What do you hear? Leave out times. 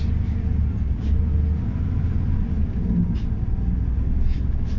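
Scania OmniLink articulated city bus diesel engine running at idle.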